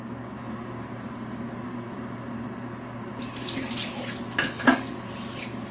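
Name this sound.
water tap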